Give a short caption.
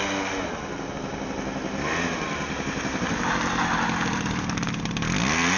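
A 50cc quad bike's small engine revving up and easing off again and again as it is ridden.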